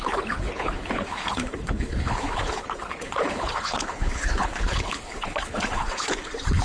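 Kayak paddle strokes in calm water, the blades dipping and splashing on alternate sides, with scattered drips and light clicks over low, uneven rumbling.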